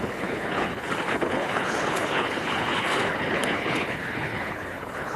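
Steady rush of wind over the microphone mixed with the hiss and scrape of skis sliding over packed, groomed snow during a downhill run, easing slightly near the end.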